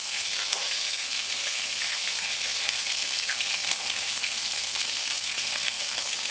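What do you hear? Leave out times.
Whole snapper frying in very hot oil in a pot: a steady sizzle with a few sharper pops now and then.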